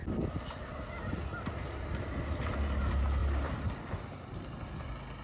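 A motor scooter riding past, its engine rumble swelling to its loudest about two and a half seconds in and fading away near the end, with wind buffeting the microphone.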